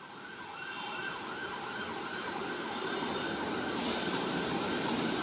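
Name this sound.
light rail train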